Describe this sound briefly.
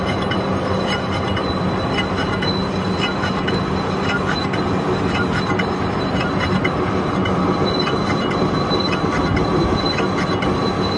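Metal lathe turning a 12-inch spacer in a four-jaw chuck while the tool cuts: a steady machine drone with a thin, high, unbroken whine and many small ticks.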